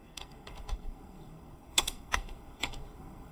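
Computer keyboard keys being typed: about half a dozen faint, separate keystrokes, unevenly spaced, as a short word is entered.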